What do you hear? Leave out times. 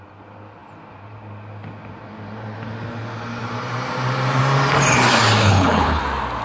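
Volvo 240 with a swapped-in B230FT turbocharged four-cylinder driving past.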